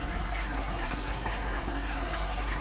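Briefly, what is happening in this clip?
Spring rolls deep-frying in a pot of hot oil: a steady sizzle with fine crackling as the oil bubbles around them.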